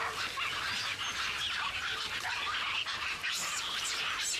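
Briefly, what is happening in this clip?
Crested black macaques giving many short, overlapping high-pitched calls: a troop in panic over a young macaque caught in a snare.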